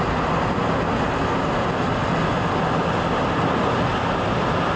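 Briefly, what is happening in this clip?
Steady running noise of a moving vehicle heard from inside it: a constant, even rumble and hiss that holds without a break.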